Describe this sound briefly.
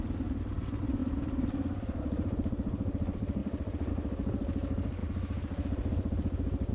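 Engine of an off-road vehicle running steadily under way, its pitch rising and falling now and then with the throttle.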